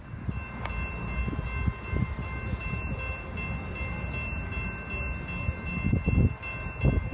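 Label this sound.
crossing bell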